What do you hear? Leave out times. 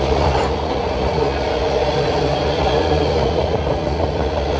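Loaded coal hopper cars of a freight train rolling past at close range: steel wheels running on the rails with a loud, steady noise and a few steady tones over it.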